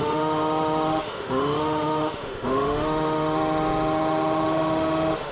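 Ryobi 24cc two-stroke brush cutter engine revved by repeated throttle squeezes: the revs dip briefly and climb again three times, then are held high for a couple of seconds and released near the end, falling back toward idle.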